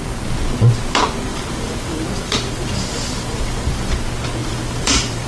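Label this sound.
trading cards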